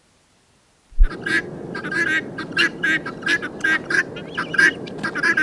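Guinea fowl calling over and over, two to three calls a second, birds upset at being penned apart from the rest of their flock. A short low bump sounds just before the calls begin.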